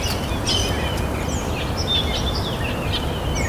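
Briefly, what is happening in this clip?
Springtime songbirds singing and chirping, several birds at once with quick high trills, over a steady background rush of outdoor noise.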